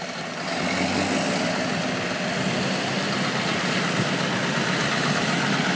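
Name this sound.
truck engine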